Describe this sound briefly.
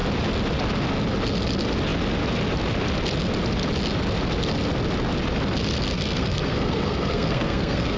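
Loud, steady wind buffeting on the microphone of a camera on a road bike descending at speed, with a few brief crackles.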